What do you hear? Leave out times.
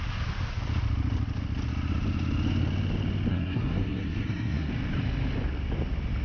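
Adventure motorcycle engine running at trail speed, its note swelling and easing several times as the throttle is opened and closed. Occasional knocks and rattles come from the bike as it bumps over the rough trail.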